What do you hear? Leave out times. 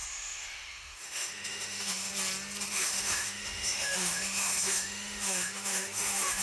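Brush cutter running at high speed. Its engine note keeps dipping briefly and recovering as the cutting head bites into the grass, over the rapid swishing and crackling of the grass being cut.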